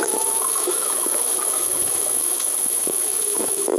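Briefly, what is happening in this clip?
Muffled underwater pool sound as the camera goes under with a splash.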